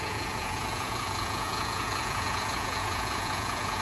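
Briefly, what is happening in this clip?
Scania K310 coach's rear-mounted diesel engine idling steadily with a low, even hum.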